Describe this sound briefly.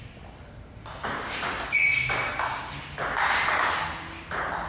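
Table tennis rally: the celluloid-type ball ticking off the bats and bouncing on the table in an irregular series of sharp clicks, each with a short echo from the bare concrete hall.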